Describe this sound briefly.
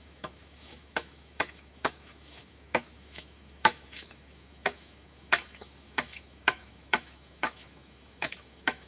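Machete chopping into a green bamboo pole.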